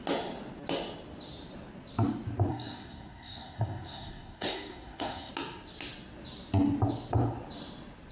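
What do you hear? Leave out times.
A table knife's blade tapping on eggshells to crack eggs: sharp separate taps in runs.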